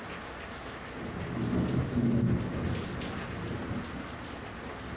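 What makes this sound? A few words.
thunderstorm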